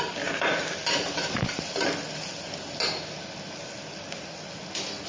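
Metal spatula scraping and knocking against the inside of an aluminium pressure cooker as onions and ground spices are stirred in hot oil, over a steady frying sizzle. The scrapes come irregularly, most of them in the first half.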